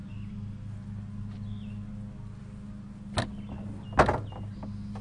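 Two sharp clunks, about three and a half and four seconds in, the second louder, as a rotary hammer is set down on a utility vehicle's tailgate. Under them is a steady low hum, with a few bird chirps.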